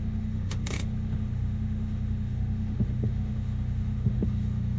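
2017 Mini Cooper engine idling, a steady low hum heard from inside the cabin, with two short clicks about half a second in.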